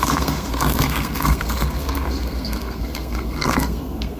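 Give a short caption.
Hot water poured from a glass carafe onto ground coffee in a paper-lined Clever Dripper.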